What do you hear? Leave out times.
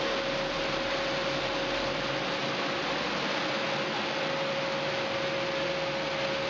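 Subaru Impreza's flat-four engine running at high road speed on a chassis dyno, its tyres spinning the rollers, making a loud, steady rush.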